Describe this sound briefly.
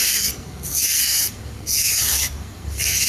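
Small paintbrush stroking black paint onto a ribbed pistol grip panel.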